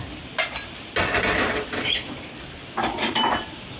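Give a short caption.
Cooking utensils knocking and clinking against pots and dishes.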